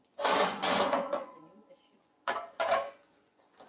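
Metal oven rack scraping as it is pulled out of a Rinnai gas oven, then two sharp knocks. Near the end, a fast even run of clicks begins from the gas oven's electric igniter as the oven lights.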